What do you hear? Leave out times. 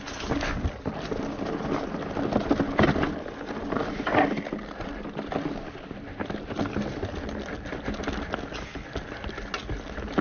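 Mountain bike riding up a rocky dirt trail.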